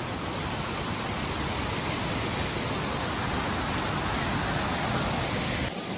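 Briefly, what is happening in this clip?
Waterfall water rushing steadily.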